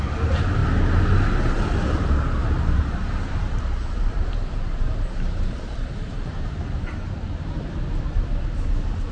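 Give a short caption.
Downtown street traffic: car and motorcycle engines running and passing in a steady low rumble that swells and eases as vehicles go by.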